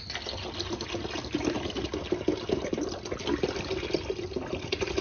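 Water pouring from an upturned plastic water bottle into the plastic reservoir of a Frigidaire countertop ice maker, gurgling steadily with rapid pulses as the bottle empties.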